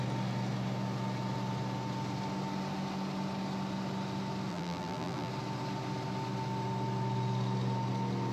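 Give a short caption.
Micronizer (fine-grinding mill) and its centrifugal blower running steadily.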